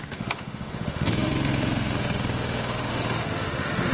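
Baja Warrior 200 mini bike's 196cc single-cylinder four-stroke engine being pull-started: a yank of the recoil cord, then the engine catches about a second in and runs steadily, getting louder near the end.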